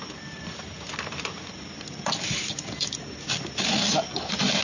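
Plastic hand-crank drum grater being worked and handled while shredding carrots: scattered clicks and clinks, a sharp knock about two seconds in, and a short rattling burst around three and a half seconds in.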